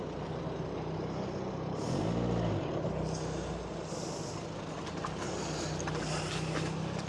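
Car engine running slowly close by as a car pulls away and drives past at walking pace, its engine note swelling and falling back briefly about two seconds in.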